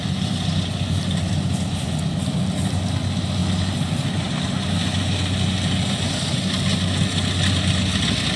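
Kubota combine harvester's diesel engine running steadily as it cuts rice, with a low hum that grows slowly louder as the machine approaches.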